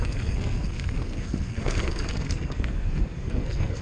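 Downhill mountain bike descending a dry dirt trail at speed: wind buffeting the camera microphone and tyres rolling over dirt make a steady low rumble, with frequent sharp clicks and knocks of the bike rattling over bumps.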